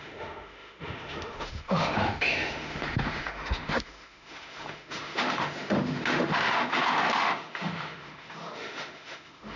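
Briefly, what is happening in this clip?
Scuffing and scraping of shoes and clothing on gritty concrete and rubble, with scattered knocks, as a person climbs down through a round hole in a concrete bunker floor.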